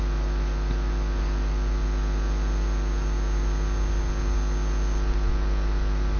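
Steady electrical mains hum with many even overtones, and a faint thin high whine that stops about four and a half seconds in.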